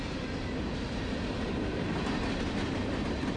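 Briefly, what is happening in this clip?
A CSX manifest freight train's cars rolling past at close range: a loud, steady rumble of steel wheels on rail with a regular clickety-clack.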